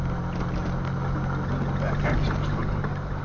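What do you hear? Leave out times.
A car's engine running at a steady cruise with a low, steady drone, mixed with tyre noise on a gravel road, heard from inside the cabin while driving.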